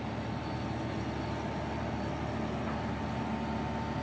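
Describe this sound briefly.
A flash butt rail-welding machine's power unit running steadily, a constant engine drone with a few held tones in it and no welding flash.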